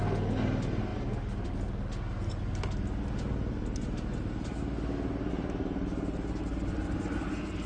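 A steady low engine rumble in the background, with a few faint light clicks.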